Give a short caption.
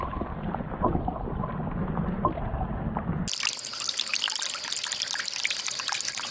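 Water trickling and dripping. The first two-thirds are muffled.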